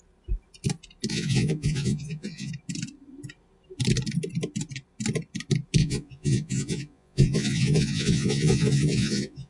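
Computer keyboard typing: three runs of quick keystrokes, starting about half a second in, with short pauses between them.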